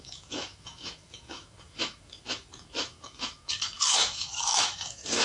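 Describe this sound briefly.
Close-miked eating: a person chewing mouthfuls of rice and biting into crisp fried papad, with small crackles throughout and three louder crunches spread across it.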